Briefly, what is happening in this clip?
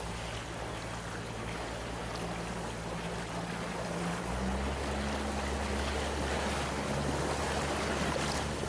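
Motorboat under way: water rushing and splashing past the hull.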